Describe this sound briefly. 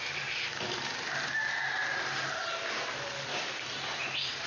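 A rabbit chewing fresh cannabis leaves: a run of short crisp clicks and leaf rustling.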